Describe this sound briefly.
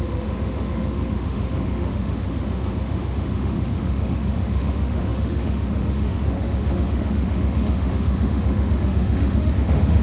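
LG Turbodrum top-loader washer spinning on its direct-drive motor.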